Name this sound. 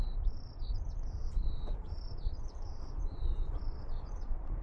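songbird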